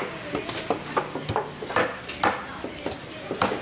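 Knife strokes on a koduva (barramundi) on a cutting board: a run of sharp knocks, the loudest about every half second, with lighter clicks between.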